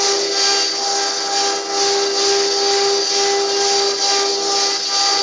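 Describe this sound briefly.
CNC router spindle cutting a pattern into a wood panel.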